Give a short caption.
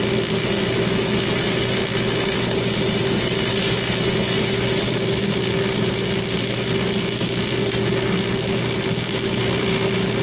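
Electric arc welding.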